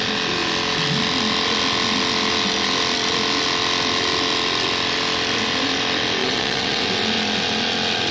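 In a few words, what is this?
sewing machine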